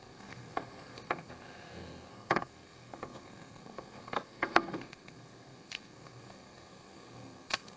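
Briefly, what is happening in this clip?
Small clicks and rattles of a thread tap in a metal tap wrench being handled and turned while threading a plastic Loc-Line nozzle.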